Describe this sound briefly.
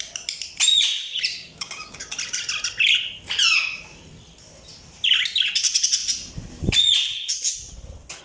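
Budgerigars chirping and warbling in quick, overlapping chatter, with short pauses, plus a few brief low thumps.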